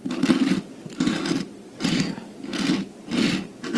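A small diecast stock car's plastic wheels rolling back and forth on a hard tabletop, about six short rolling passes in a steady rhythm.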